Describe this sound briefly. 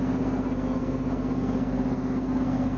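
Khlong Saen Saep canal boat's diesel engine running steadily, a loud low drone that holds one pitch throughout, heard from inside the passenger cabin.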